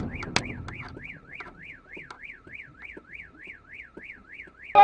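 Car alarm warbling: a siren tone sweeping up and down about three to four times a second, set off by a collision. A few sharp knocks at the start.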